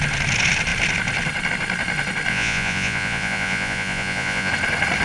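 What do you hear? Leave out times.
Helicopter heard from the load slung beneath it: steady rotor beat and turbine whine.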